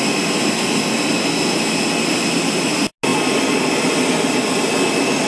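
Jet airliner at its stand, a TransAsia Airways Airbus A320: a loud, steady rushing noise with a high-pitched whine over it. It breaks off for a moment about halfway through, then carries on unchanged.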